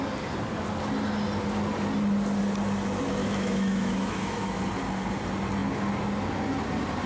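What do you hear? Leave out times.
Mercedes-Benz OC500LE bus with a CNG engine driving past close by, its engine hum growing louder as it draws level and fading as it pulls away.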